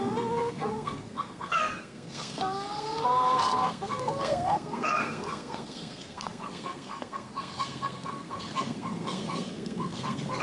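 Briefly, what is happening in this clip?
A flock of brown laying hens and a white hen clucking at close range, in repeated short calls with a few louder runs of calls.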